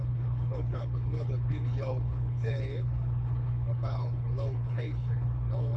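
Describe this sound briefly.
A man talking, over a loud, steady low hum that does not change, inside an empty cargo van.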